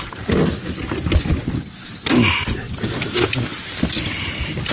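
Handling noises as a caught rainbow trout is unhooked: scattered light knocks, clicks and rustles. A brief faint voice sound comes about two seconds in.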